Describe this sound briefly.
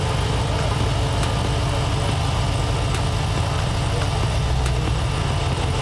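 Box Chevy's engine idling with a deep, steady low rumble.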